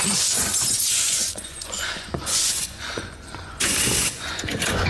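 A loud shattering, breaking crash right at the start, followed by several shorter bursts of noise, with one sharp-edged burst a little past three and a half seconds in.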